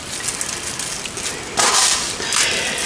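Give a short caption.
Rainbow decorating sugar sprinkled by hand over Rice Krispies treats in a metal baking pan: faint scattered ticking and rustling.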